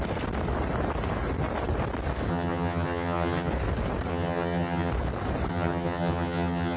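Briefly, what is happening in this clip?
Steady wind rush on the microphone of a moving motorcycle, with the motorcycle's engine running beneath it.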